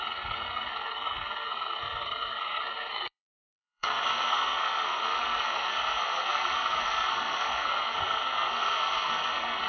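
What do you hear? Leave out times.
Helicopter engine and rotor noise heard from inside the cabin.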